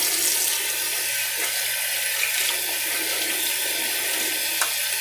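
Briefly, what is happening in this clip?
Bathroom sink tap running steadily.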